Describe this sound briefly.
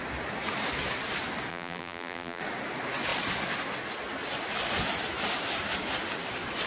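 A steady high-pitched insect trill runs under rustling and crackling of dry brush and leaves as someone pushes through undergrowth.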